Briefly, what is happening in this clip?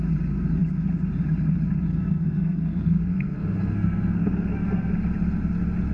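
A 21-foot Chaparral H2O bowrider's engine running steadily under way, with the rush of wind and water over the hull.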